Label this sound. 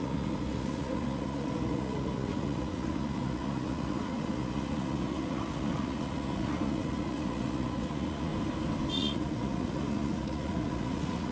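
gas burner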